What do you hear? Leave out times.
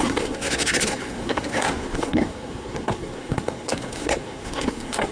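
Dishes being washed at a kitchen sink: the tap runs in short bursts, with repeated clinks and knocks of bowls and pans against the sink.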